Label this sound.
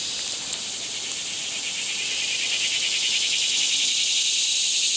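cicada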